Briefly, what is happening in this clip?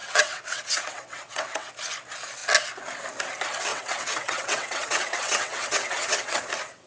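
Wire whisk beating thin crepe batter in a bowl: a fast, steady swishing with the wires clicking and scraping against the bowl.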